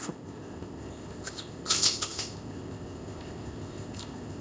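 Potato chip bag crinkling in short bursts as a hand reaches in and takes out a chip, a few rustles about two seconds in and again near the end, over faint room hiss.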